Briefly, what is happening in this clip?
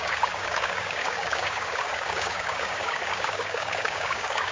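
Running water trickling and splashing steadily, like a small stream, with many small irregular splashes and no change in character.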